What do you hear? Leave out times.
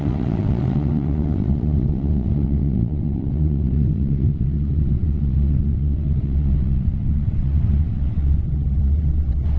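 Boeing 737 jet engines at takeoff power.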